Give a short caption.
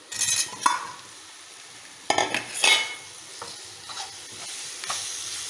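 Pre-cooked pork pieces tipped into a hot pan of fried onions and chillies.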